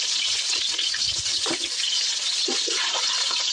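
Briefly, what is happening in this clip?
Shol (snakehead) fish steaks hitting hot mustard oil in an iron kadai.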